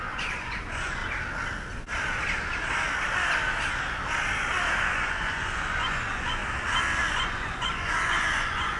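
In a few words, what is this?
crow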